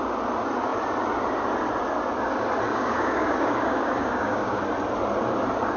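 Steady, even rushing noise of road traffic, with no rise or fall, sounding muffled and thin.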